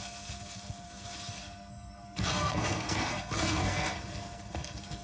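Puffed rice cereal poured from a metal measuring cup into a pan of melted marshmallows, then the cup scooped into the cereal box, the plastic liner and dry cereal rustling and crackling loudly from about two and a half seconds in.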